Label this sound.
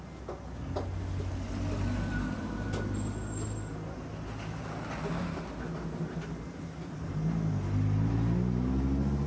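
vehicle engine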